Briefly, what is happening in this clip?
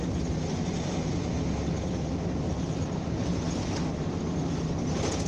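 Steady cabin noise of a LiAZ-5292.22 low-floor diesel city bus under way: a steady low engine hum with road and body noise.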